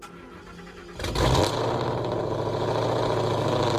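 Ford 5.0 Coyote DOHC V8 in a Mustang GT doing a cold start: the engine catches a little over a second in with a loud flare of revs, then settles into a steady, loud fast idle through the exhaust.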